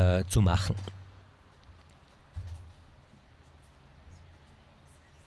Innstraße, Innsbruck, Österreich - Speakers Corner: Historian Horst Schreiber in the Park
Innsbruck, Austria, 7 June 2018, ~19:00